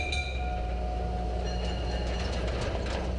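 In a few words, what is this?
fire engine bell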